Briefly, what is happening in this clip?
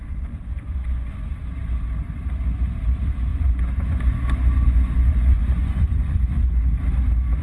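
Wind buffeting the microphone of a camera mounted on a hang glider's wing in flight: a steady, loud, low rumble of rushing air.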